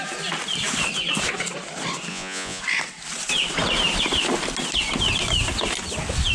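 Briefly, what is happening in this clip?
Chickens clucking, with rapid short high chirps repeating throughout.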